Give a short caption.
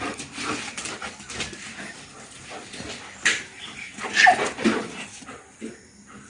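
German shepherd dog whining and giving a few short yelps while playing.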